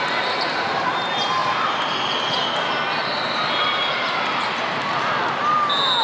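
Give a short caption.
Indoor volleyball play in a large, echoing hall: ball contacts and bounces on the court and sneakers squeaking on the sport-court floor over a steady din of crowd voices.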